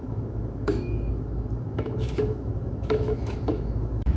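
Light metallic clinks, six or so in the first three and a half seconds, some ringing briefly: a steel knife blade on its hanging wire knocking against the rim of a metal pipe acid-etching tank as it is lowered in. A low steady hum runs underneath.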